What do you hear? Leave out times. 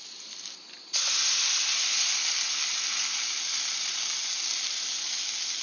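Pancake batter frying in hot oil in a small frying pan.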